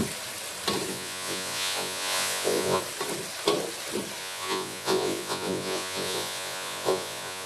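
Green chilli sambal paste sizzling in hot oil in an aluminium wok, with a little water just added. A metal ladle stirs it, scraping and knocking against the pan at irregular moments.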